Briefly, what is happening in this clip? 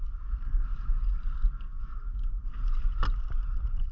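Ocean water sloshing around a kayak hull over a steady low rumble, with a faint steady high whine throughout.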